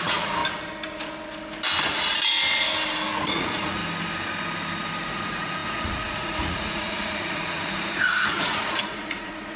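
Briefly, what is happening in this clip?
FEDA FD-300-2A automatic hydraulic lathe running its automatic cycle: a steady hum from the machine.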